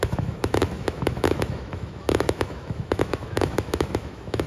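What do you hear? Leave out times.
Fireworks display going off close by.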